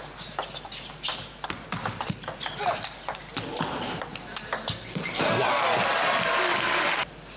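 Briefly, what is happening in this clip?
Celluloid-era table tennis ball being hit back and forth in fast rallies: sharp clicks of the ball off the rubber-faced bats and bounces on the table, several points in a row with short pauses between them.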